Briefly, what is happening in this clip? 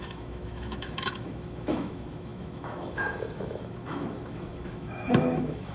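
Metal chopsticks and spoon clinking and scraping against a large stainless steel noodle bowl in scattered knocks.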